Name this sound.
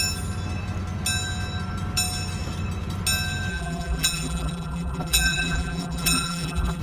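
crossing bell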